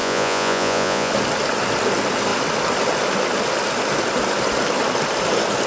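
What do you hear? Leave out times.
Steady rushing noise inside an airliner cabin in flight: engine and airflow noise, even and unbroken.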